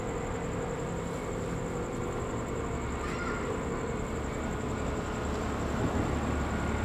大福村, Hsiao Liouciou Island - Small fishing village
Small fishing village, Sound of the waves
Zoom H2n MS+XY